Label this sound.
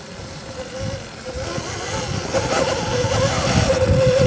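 electric motorcycle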